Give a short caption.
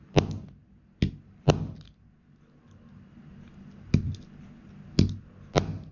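Claw hammer striking a fitness-band tracker pod on a wooden block: about eleven sharp knocks in irregular clusters.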